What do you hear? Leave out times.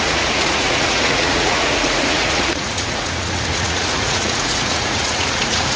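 Heavy rain pouring steadily onto pavement, roofs and parked vehicles: a dense, even hiss.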